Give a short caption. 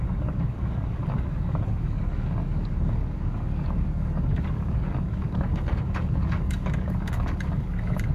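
A car driving through floodwater on a wet road, heard from inside the cabin: a steady low engine and tyre rumble.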